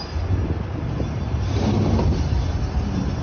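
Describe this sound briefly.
PATH train rolling slowly over the yard tracks and switches.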